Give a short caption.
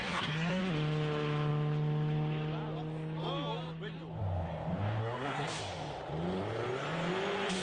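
Turbocharged four-cylinder rally cars at full throttle on a stage, one after another. The revs climb, hold and drop again through quick gear changes, with sudden cuts between cars.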